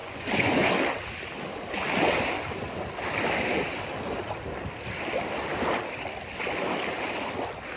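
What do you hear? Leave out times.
Small lake waves washing against the shore.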